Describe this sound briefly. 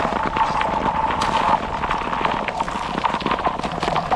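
Thin natural ice singing under skaters.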